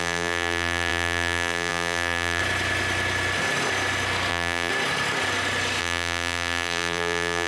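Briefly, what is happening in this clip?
Skid steer engine running.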